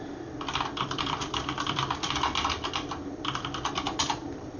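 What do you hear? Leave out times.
Computer keyboard typing in five short bursts of rapid keystrokes, with brief pauses between them, as a web search is typed in.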